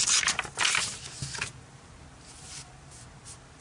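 Sheets of paper rustling and sliding as they are handled, a rough burst lasting about a second and a half near the start.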